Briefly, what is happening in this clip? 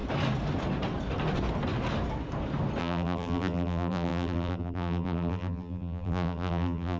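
Kobelco hydraulic excavator's diesel engine running under load while the steel bucket scrapes and digs through hard-packed black sand and stones, with many sharp clicks and clatters of rock against the bucket.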